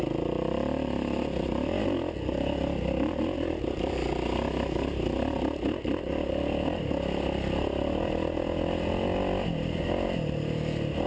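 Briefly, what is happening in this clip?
Dirt bike engine running continuously as it is ridden, its pitch rising and falling with the throttle, loud and close, with rattling from the bike over rough ground.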